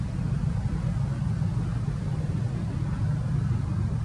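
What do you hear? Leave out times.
Steady low background rumble with an even hiss above it, unchanging throughout, with no bird calls.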